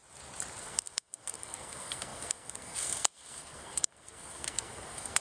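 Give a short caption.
Small wood fire of burning kindling and feather sticks, crackling with many sharp irregular pops and snaps over a steady hiss.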